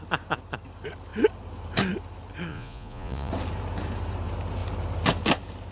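Plastic tubs of red caviar knocking and thudding as they are thrown from a truck onto frozen, snowy ground and each other: a quick clatter of knocks at first, single knocks later, and two loud ones close together near the end. The truck's engine idles with a steady low hum underneath.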